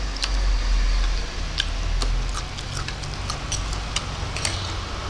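Close-miked eating of spicy instant noodles: irregular wet clicks and smacks from chewing, with a sharper click near the end.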